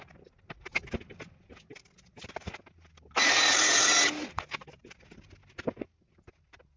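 Track saw briefly cutting a plywood sheet along its guide rail, a loud whine with a steady pitch lasting about a second, halfway through. Before and after it come quick knocks and clatter of tools and boards being handled.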